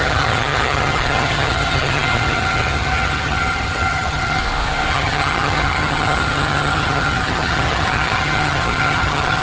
Jung Li City, Taoyuan - Train traveling through
Level crossing, Train traveling through, Sony PCM D50 + Soundman OKM II
桃園縣, 中華民國, 11 June